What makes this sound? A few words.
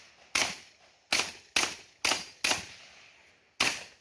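shotgun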